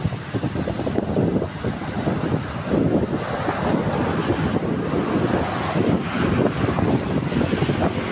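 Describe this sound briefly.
Wind buffeting the microphone of a camera riding along a road, with road and traffic noise underneath.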